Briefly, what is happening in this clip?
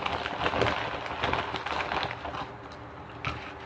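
Crunching on Spicy Nacho Doritos tortilla chips close to the microphone.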